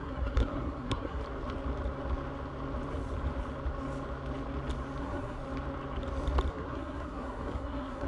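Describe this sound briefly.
Bicycle rolling along a paved trail at a steady pace: a constant whir with a hum at one fixed pitch from the tyres and drivetrain, wind rumbling on the microphone, and a few small clicks.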